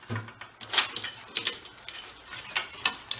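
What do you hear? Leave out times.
Metallic clicks, clinks and chain rattles as the rear wheel of a VéloSolex 3800 moped is fitted back into the frame, its chain hooked onto the sprocket and the axle hardware worked by hand.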